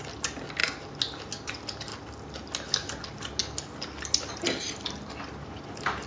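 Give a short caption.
Metal fork and spoon clicking and scraping against a plate in scattered light clinks, with chewing.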